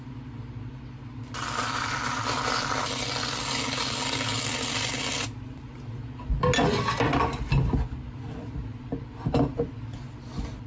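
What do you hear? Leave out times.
Kitchen handling sounds: scattered clinks and knocks of dishes and utensils set down on a countertop.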